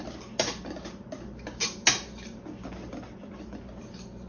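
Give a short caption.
A utensil clicking and scraping against a mixing bowl as cake batter is stirred: irregular light clicks.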